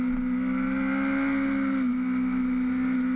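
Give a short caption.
Honda sport bike's engine heard from the rider's seat under hard riding.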